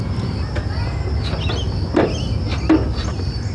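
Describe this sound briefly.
Steady high insect chirping, cricket-like, pulsing evenly throughout. It is broken by sharp knocks.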